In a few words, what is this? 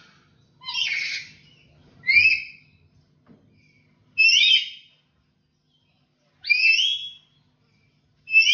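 parrot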